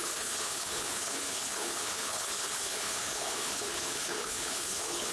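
Pork and scallions sizzling in hot oil in a wok over high heat, with a wooden spatula scraping and tossing them in repeated strokes.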